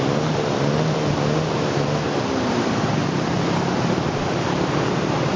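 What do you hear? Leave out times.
Muddy river water rushing over rocks, a steady loud rush throughout.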